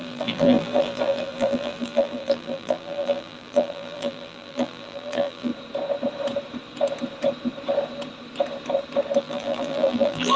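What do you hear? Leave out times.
Prusa 3D printer with its Multi-Material Unit running: stepper motors move in short, irregular bursts with light clicks.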